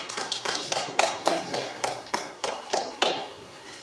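A few people clapping unevenly, fading out after about three seconds.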